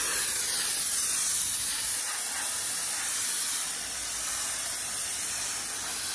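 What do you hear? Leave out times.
Pressure washer jet spraying steadily onto wire smoker grill grates, rinsing off the degreaser.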